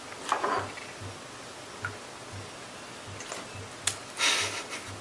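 A raw egg being cracked by hand: a short crunch of shell about half a second in, then just after four seconds a sharp crack of the shell followed by a brief wet squelch as the egg slides out into a bowl of flour, a sound called "the weirdest noise".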